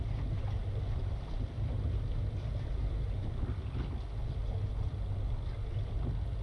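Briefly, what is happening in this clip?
Steady wind buffeting the microphone on an open boat at sea: a constant low rumbling rush, with sea noise beneath it.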